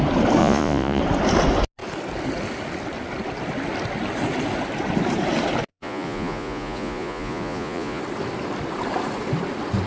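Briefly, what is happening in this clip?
Shallow river current rushing steadily over rocks and around a wader's legs.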